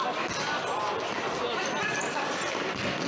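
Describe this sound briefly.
Futsal ball being kicked and bouncing on a sports hall floor: several dull thuds, over people talking and calling out in the hall.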